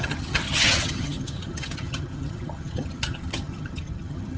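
A toy poodle eating from a small plate: faint chewing and licking, with scattered small clicks against the plate.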